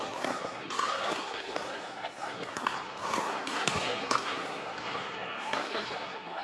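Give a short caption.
Pickleball paddles striking a plastic ball in sharp pops at irregular intervals, with the ball bouncing on the court, over a background of voices.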